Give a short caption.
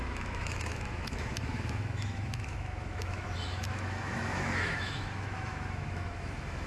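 Riding noise from a Honda Vision motor scooter in city traffic: a steady low rumble of engine, tyres and wind.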